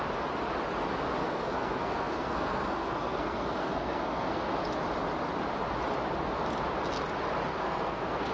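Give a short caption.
Windstorm recording: wind blowing hard and steadily as an unbroken rush.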